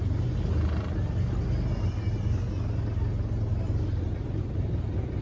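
A large bangka's engine running steadily, with a continuous low hum.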